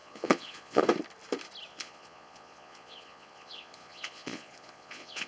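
Dogs moving about, making a handful of sharp slaps and knocks. The loudest is a short cluster about a second in, and a few single ones come later.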